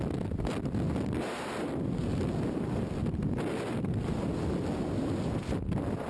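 Loud rushing wind buffeting the camera's microphone in a tandem skydive freefall, a steady dense roar.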